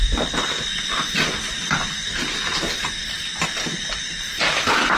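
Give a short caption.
Steady high-pitched drone of night insects, with scattered footsteps and scuffs on the floor of a derelict building.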